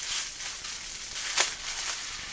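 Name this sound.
bubble wrap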